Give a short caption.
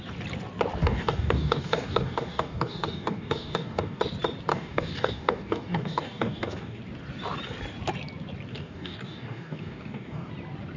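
Wet mud squelching and water sloshing as a hand digs into a mud crab burrow under an old stump.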